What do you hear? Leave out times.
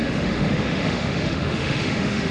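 Boeing 747-428's four General Electric CF6-80C2 turbofans at climb thrust just after takeoff: a loud, steady jet rumble, heaviest in the low end.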